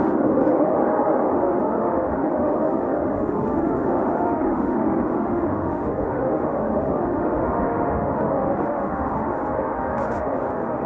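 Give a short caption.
F-35B's jet engine and lift fan running in a hover: a loud, steady noise with no words over it.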